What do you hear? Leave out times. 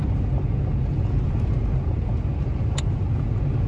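Car driving on a gravel road, heard from inside the cabin: a steady low rumble of tyres on gravel and engine, with a few faint clicks.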